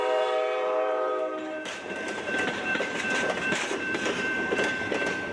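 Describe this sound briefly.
EMD GP-9 diesel locomotive's air horn sounding a series of long and shorter blasts, as for a road crossing.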